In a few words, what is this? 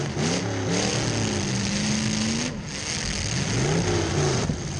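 car engine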